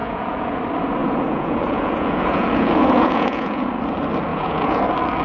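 Su-57 fighter jet flying a display pass, its twin jet engines making a continuous rushing noise that grows loudest about halfway through and then eases slightly.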